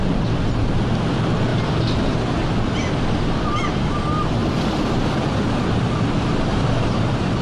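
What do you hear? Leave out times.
Ocean surf washing in steadily, with seagulls calling now and then.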